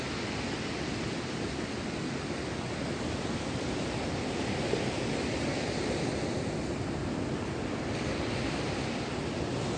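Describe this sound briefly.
Ocean surf breaking on a cobble beach.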